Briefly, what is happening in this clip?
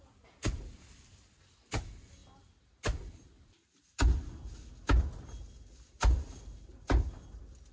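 Dry hay being forked and gathered.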